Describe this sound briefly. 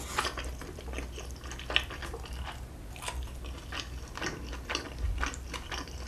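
Eating sounds of a person having instant ramyeon: wet chewing and slurping of noodles and broth, with many small irregular clicks of metal chopsticks and a spoon against an aluminium pot.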